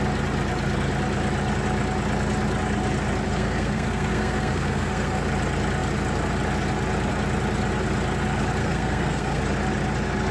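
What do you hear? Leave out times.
Diesel tractor engine running steadily at an even speed.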